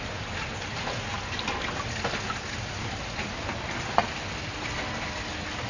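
Steady hiss of rain falling. Over it come scattered small clicks and handling noises as grated coconut is squeezed by hand through a metal sieve, with one sharp click about four seconds in.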